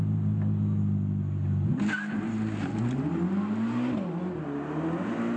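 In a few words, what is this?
car engine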